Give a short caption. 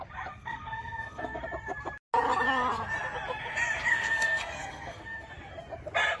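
Several roosters crowing over and over, calls overlapping, with chickens clucking between the crows. The sound breaks off abruptly a few times.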